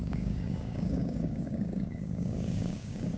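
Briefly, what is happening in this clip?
British Shorthair kitten purring steadily while being stroked.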